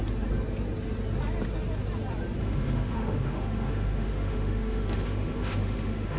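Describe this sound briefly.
Grocery store ambience: the steady hum of refrigerated display cases with faint voices in the background.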